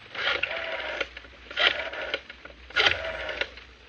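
A rotary telephone dial being dialed: each digit is a sharp click as the dial is pulled round, then a short run as it spins back. Three digits come about 1.2 seconds apart.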